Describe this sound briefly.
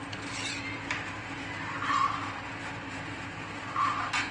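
Steel ladle stirring thick spinach puree in a metal kadhai, scraping against the pan with a few short squeaks and three sharp taps, over a steady low hum.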